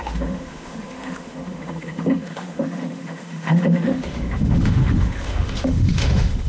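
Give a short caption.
Canoe being paddled across open water, with scattered knocks of paddle and hull.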